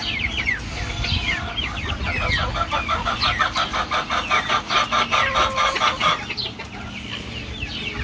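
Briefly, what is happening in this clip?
Chickens clucking.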